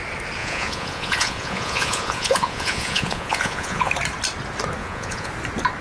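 Liquid gurgling and dripping: many small irregular plops and plinks, busiest from about half a second in until near the end.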